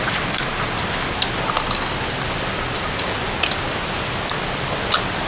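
Crisp fried pakora being chewed: a handful of short, sharp crunches spaced irregularly over a faint steady hiss.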